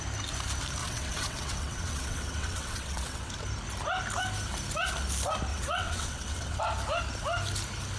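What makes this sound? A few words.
animal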